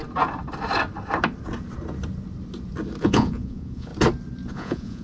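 Hand work on a snowmobile's drive shaft: metal parts rubbing and scraping as the small brass bearing holder is worked into place, with two sharp clicks about three and four seconds in.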